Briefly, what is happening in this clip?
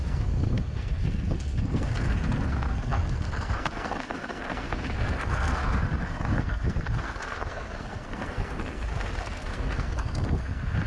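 Wind buffeting the microphone of a camera on a mountain bike descending a dirt trail, a steady low rumble, with the tyres rolling over dirt and gravel and scattered short clicks and rattles from the bike over bumps.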